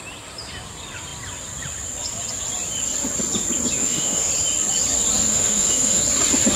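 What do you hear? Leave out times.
Swamp ambience.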